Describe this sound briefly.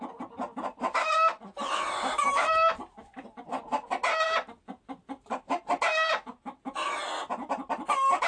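A flock of chickens clucking, with many short calls overlapping one another and hardly a break.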